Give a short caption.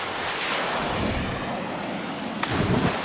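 Rushing wind and ocean surf, swelling and easing.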